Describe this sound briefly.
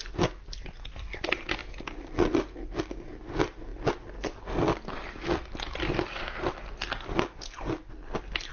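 A person biting and chewing mouthfuls of crushed ice coated in matcha powder, close to a clip-on microphone: dense, rapid, irregular crunching that goes on without a break.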